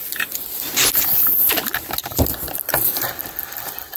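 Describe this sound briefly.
Spinning reel being cranked to retrieve a lure, with the handle and rotor ticking and rattling, and a few sharp knocks.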